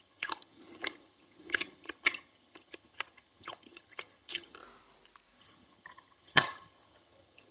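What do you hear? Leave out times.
Close-miked biting and chewing of a wet, crunchy white dessert: irregular sharp crunches and crackles over steady wet chewing.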